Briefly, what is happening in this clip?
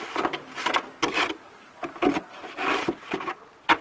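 Snow being shovelled off a doorstep: several separate scraping scoops of the shovel through deep snow.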